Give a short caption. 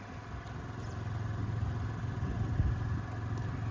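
Steady low rumble with a faint even hiss above it.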